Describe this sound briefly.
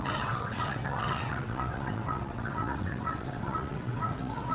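Birds calling from trees and bushes: a run of short repeated notes and chirps.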